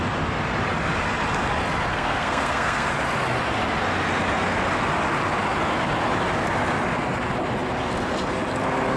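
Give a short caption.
Steady roar of road traffic.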